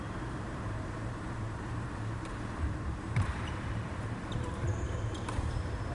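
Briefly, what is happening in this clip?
Badminton rally over a loud steady low hum: a few sharp clicks of rackets striking the shuttlecock, and short high squeaks of shoes on the wooden court.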